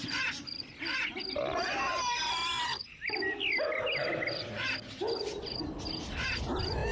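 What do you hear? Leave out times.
A cricket chirping in a steady pulsing trill.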